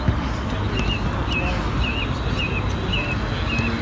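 A bird calling over and over, short wavering high notes about two a second, over a steady low background rumble.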